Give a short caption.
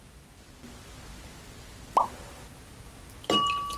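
Juice poured from a glass bottle into a stemmed glass.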